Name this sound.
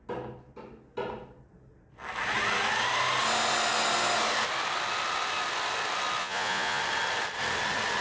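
drill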